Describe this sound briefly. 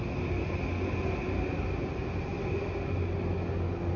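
Passing trains: the steady rumble and whine of a Metro-North electric train pulling out.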